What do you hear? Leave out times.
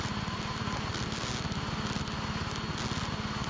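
Steady drone of a light single-engine propeller plane's piston engine heard inside the cockpit, with a fast low throb and an even hiss, and faint crackles over it.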